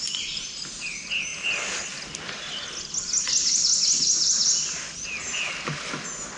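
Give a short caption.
Songbirds singing.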